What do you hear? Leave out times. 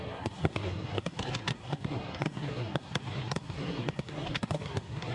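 Fireworks battery in the Bolognese style firing.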